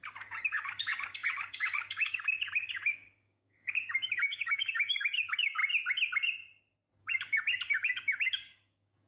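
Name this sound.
bulbul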